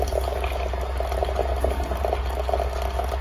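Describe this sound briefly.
Hot water running from a samovar's tap in a thin steady stream into the strainer of a glass teapot.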